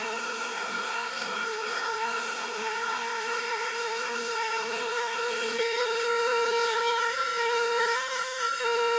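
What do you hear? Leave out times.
Husqvarna two-stroke chainsaw running at high throttle while cutting into a log.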